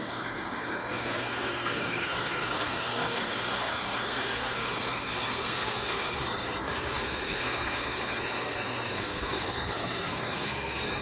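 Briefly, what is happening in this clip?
High-velocity dog grooming blower running steadily, a loud rushing hiss of air from its hose nozzle as it blows out a Siberian husky's shedding undercoat.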